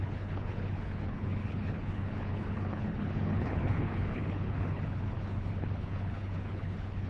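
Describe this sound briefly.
Steady low hum with an even hiss over it, the background noise of a 1930s film soundtrack, with no distinct sound event.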